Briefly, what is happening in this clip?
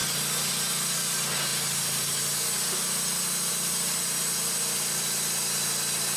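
Wood-Mizer LT15 Go portable bandsaw mill running steadily, its band blade sawing through a hemlock log.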